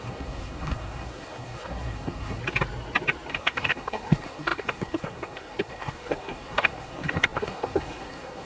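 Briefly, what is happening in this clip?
Handling noise: a series of small clicks and scrapes as a rubber recoil pad is worked onto a wooden shotgun buttstock by hand.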